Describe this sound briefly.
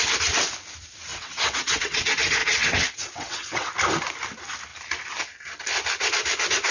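Sandpaper rubbed by hand against an old metal oil can to take off rust and grime.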